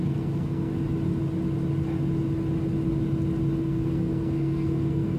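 Inside the cabin of a taxiing Boeing 737-700, its CFM56-7B jet engines running at idle: a steady droning hum with two held low tones over an even rush of noise.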